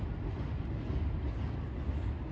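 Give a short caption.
Double-stack intermodal freight train rolling across a steel girder bridge overhead: a steady low rumble of wheels and cars, with a few short high-pitched wheel squeals.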